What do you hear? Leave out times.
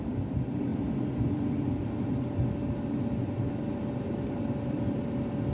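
Steady low rumble of engine and road noise heard inside a moving vehicle's cabin.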